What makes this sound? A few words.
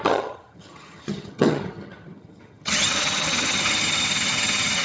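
cordless drill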